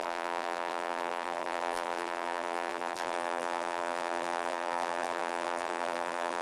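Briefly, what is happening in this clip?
An English Electric Class 37 diesel locomotive's V12 engine running at idle, a dense steady drone.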